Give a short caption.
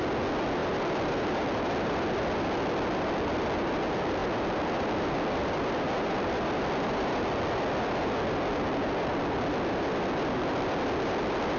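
Electric model plane's Turnigy D3542/6 1000KV brushless motor on 4S, driving a 10x6 folding propeller under power, heard from an onboard camera: a loud, steady motor-and-propeller drone mixed with rushing air.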